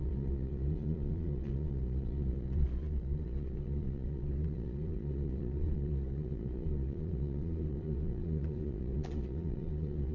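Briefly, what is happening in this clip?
Airbus A319 cabin during taxi: a steady low rumble of the engines at idle and the cabin air, with a constant hum tone and a few faint clicks.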